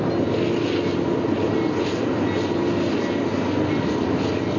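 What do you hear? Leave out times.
Freight train of covered hopper cars rolling past, a steady rumble with the wheels clicking over the rail joints.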